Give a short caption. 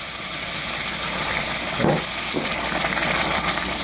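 Salsa and chicken-stock mixture hitting hot toasted rice and oil in a stainless steel saucepan: it bursts into a loud, steady sizzle and hiss of steam the moment it is poured in, bubbling on while it is stirred with a spatula.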